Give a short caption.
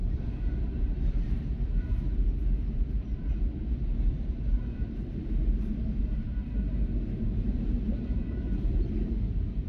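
Double-stack intermodal freight cars rolling steadily past: a continuous low rumble of steel wheels on rail.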